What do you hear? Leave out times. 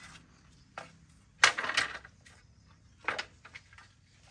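Wooden boards and poles knocking together as they are picked up off the ground.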